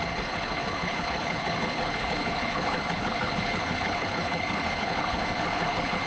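Small electric motor of a mini portable sewing machine running at a steady speed with a high whine, winding thread onto the bobbin.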